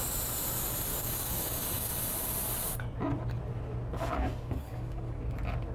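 Latex balloon being filled from a helium tank's inflator valve: a loud hiss with faint high whistling tones that slide downward, cutting off suddenly about two and a half seconds in. Then a few soft rubbery squeaks and rustles as the filled balloon is tied off.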